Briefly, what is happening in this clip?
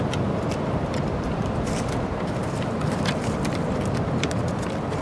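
Dogs' claws clicking and tapping on the planks of a wooden boardwalk as they walk past.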